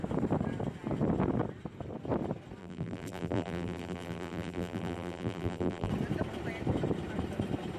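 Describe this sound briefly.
Fishing boat's engine running steadily, with indistinct voices of the crew over it.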